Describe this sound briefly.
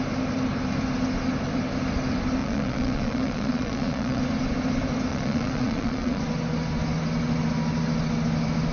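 Hyundai crawler excavator's diesel engine running steadily at a constant pitch.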